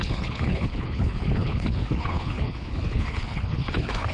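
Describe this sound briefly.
Wind buffeting the microphone and knobby mountain-bike tyres rolling over a dirt trail at speed, with short clicks and rattles from the bike's chain and frame.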